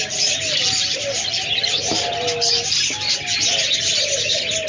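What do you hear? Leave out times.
Doves cooing over and over in low gliding calls against a dense, constant chirping and chattering of many small cage birds such as lovebirds.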